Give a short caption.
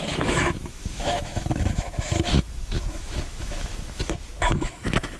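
Handling noise on the camera's microphone.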